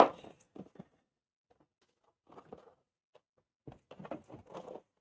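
Styrofoam carrying case being opened and its contents handled: a sharp knock about a third of half a second in, a few faint scrapes, then a busier stretch of scraping and rustling near the end.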